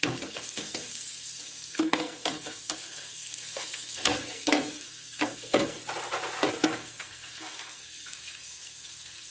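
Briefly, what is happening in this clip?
Kitchen tap running into a sink during washing-up, with repeated clatter of dishes and plastic containers being handled.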